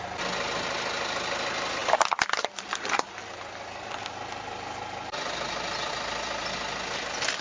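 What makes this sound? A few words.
plastic toys crushing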